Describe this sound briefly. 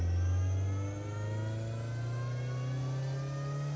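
Turbocharged BMW B48 2.0-litre four-cylinder making a full-throttle pull on a chassis dyno, the engine note climbing steadily in pitch as the revs rise through the range.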